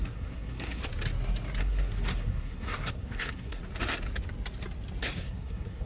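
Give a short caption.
Paper fast-food bag and wrappers crinkling and rustling in a stream of short crackles as food is unpacked by hand, over a low steady rumble.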